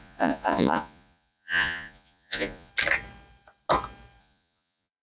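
Short taps and clicks of hard cured resin castings being handled and set down on a stone countertop, about eight of them over four seconds.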